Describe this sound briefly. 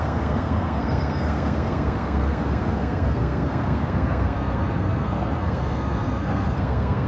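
Road traffic passing close by at a city street junction: engines running low and steady.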